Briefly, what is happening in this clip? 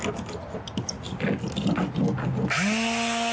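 A small ribbed fiberglass roller worked over wet resin and fiberglass gives irregular clicks and scrapes.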